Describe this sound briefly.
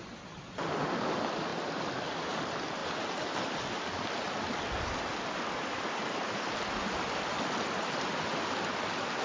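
Shallow rocky stream rushing over stones close to the microphone, a steady wash of water.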